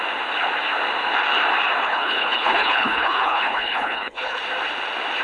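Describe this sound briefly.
Grundig portable shortwave radio tuned to 4575 kHz, its speaker playing a steady, hissy noisy signal.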